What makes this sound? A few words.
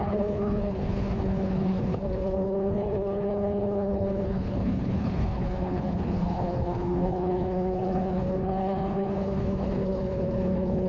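motorcycle engine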